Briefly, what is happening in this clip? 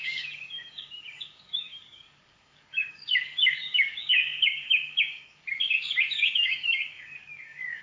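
Small songbirds singing and chirping in repeated short phrases of rapid notes, with quiet gaps between phrases.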